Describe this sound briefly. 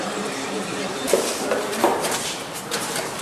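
Indistinct talking, with several sharp knocks scattered through it.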